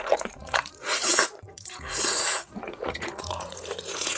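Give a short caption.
Close-miked mukbang eating: loud wet slurping and chewing of sauce-coated jajangmyeon black bean noodles.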